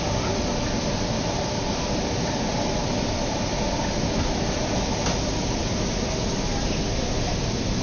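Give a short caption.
Kochi Metro train running steadily on an elevated viaduct, heard inside the car: a constant low rumble of wheels on rail with a steady hum, and a few faint ticks.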